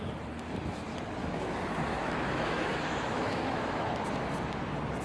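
Road traffic: a motor vehicle going by on the street, its engine and tyre noise building over the first two seconds and staying loud.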